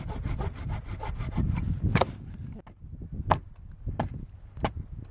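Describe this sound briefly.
A hatchet chopping through a small green sapling near its base, strike after strike.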